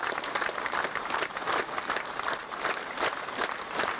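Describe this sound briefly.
A large outdoor audience applauding.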